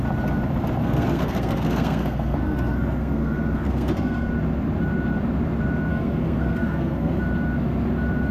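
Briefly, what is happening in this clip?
Heavy recovery excavator's diesel engine running steadily under an evenly repeating backup-alarm beep, with a few brief knocks.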